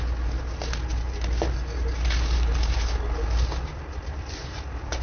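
Fingers crushing and crumbling baking soda lumps in a heap of powder: scattered soft crunches and crackles. A low steady hum runs under it and stops about two-thirds of the way in.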